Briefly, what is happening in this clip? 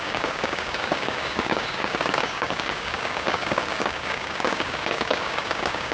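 Wild turkey gobbler gobbling, three bouts of two or three gobbles each.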